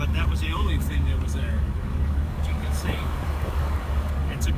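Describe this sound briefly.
Steady low drone of an air-cooled car's engine and road noise heard inside the cabin while driving at low speed on a winding road.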